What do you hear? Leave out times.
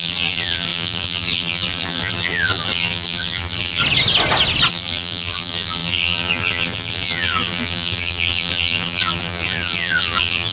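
A flock of young chickens peeping and chirping without a break: many short, falling peeps overlapping, over a steady high-pitched ringing.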